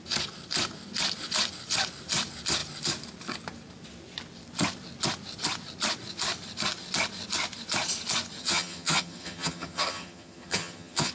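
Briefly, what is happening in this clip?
Kitchen knife chopping scallions on a plastic cutting board.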